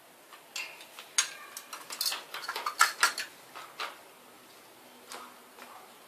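Clicking and clattering of a puppy at its plastic food bowl on the wire floor of its crate as it starts to eat: a quick run of sharp clicks for about three seconds, then a few single clicks.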